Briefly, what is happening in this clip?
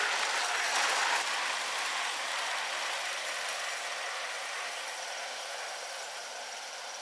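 Gauge 1 live-steam model of a BR Standard Class 4MT 2-6-4 tank locomotive running with its coaches: a steady hiss of steam mixed with the rattle of wheels on track, fading as the train draws away. After an abrupt change to a thinner high hiss.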